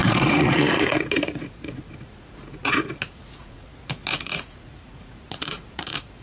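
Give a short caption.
Diamond-painting drill pen and resin drills on the canvas.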